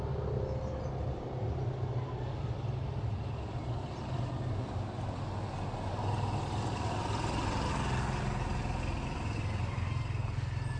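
Street traffic: motor vehicles running along the road, with a motorcycle passing close by at the start, over a steady low rumble.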